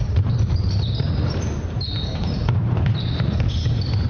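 Basketball being played on an indoor court: sneakers squeaking repeatedly in short high chirps, with scattered thuds of the ball and feet over the steady low rumble of a large hall.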